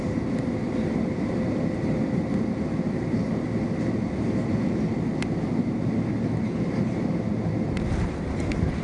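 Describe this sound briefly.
Cabin noise inside an Airbus A350-941 on final approach: a steady loud rush of air over the fuselage with the Rolls-Royce Trent XWB engines' hum and a faint steady whine.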